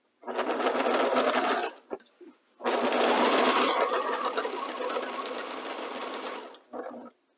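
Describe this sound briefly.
Electric sewing machine stitching a patchwork quilt-block seam in three runs.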